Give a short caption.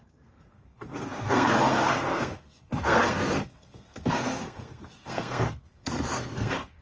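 Hand sweeping fresh snow off a wooden countertop.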